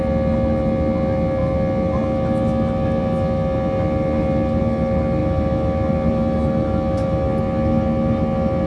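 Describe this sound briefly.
Jet engines of an Airbus A320-family airliner heard inside the cabin during the climb after takeoff: a steady drone with one strong fixed tone over a rushing noise.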